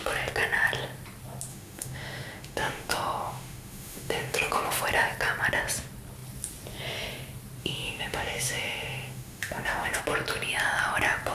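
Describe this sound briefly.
A woman whispering in Spanish in short phrases with brief pauses, ASMR-style.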